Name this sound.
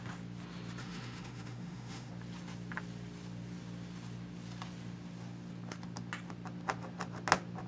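handling noise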